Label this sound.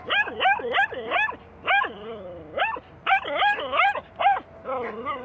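dog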